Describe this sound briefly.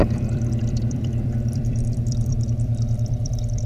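Reef aquarium equipment running: a steady low pump hum with water flowing and trickling. Three sharp knocks stand out, spread through it.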